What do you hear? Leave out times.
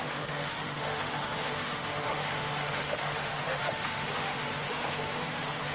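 Tube-well water gushing steadily from an outlet pipe into a concrete tank, splashing as chestnuts are rinsed in a clay bowl under the stream. A steady low machine hum runs underneath.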